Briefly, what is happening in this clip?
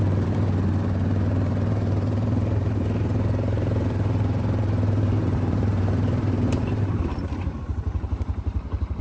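ATV engine running while being ridden.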